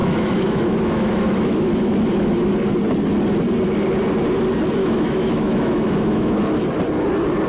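A motorrodillo, a motorcycle-powered rail cart on ball-bearing wheels, running along steel railway track. Its motorcycle engine drones steadily under the rolling noise of the wheels on the rails.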